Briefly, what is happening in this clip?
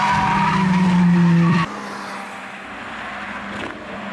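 Lotus Exige Cup 430's supercharged 3.5-litre V6 driven hard on track.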